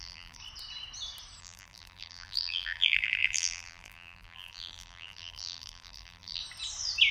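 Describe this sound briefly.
Songbirds singing.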